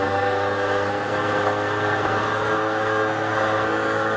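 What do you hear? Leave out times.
1990 Johnson 15 hp two-stroke outboard running just after a hand-choked start.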